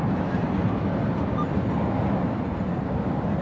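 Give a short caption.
Freight train tank cars rolling past: a steady, unbroken noise of steel wheels on rail with faint clicks.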